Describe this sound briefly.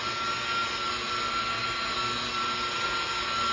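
Electric rotary polisher with a black foam finishing pad running steadily across a painted car door, a constant high motor whine. This is the final polishing pass with a swirl-and-light-scratch remover polish.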